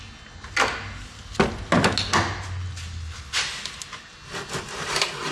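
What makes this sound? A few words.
power tool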